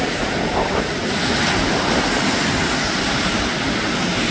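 Ocean surf breaking and washing against a rocky shoreline as a steady rush, with wind buffeting the microphone in a low rumble.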